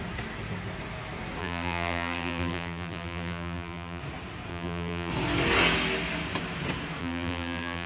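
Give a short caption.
Street traffic running steadily.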